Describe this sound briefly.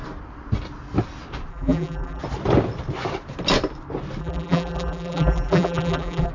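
Objects being handled and shifted about while rummaging through a box of stored belongings: a string of irregular knocks, clunks and rustling.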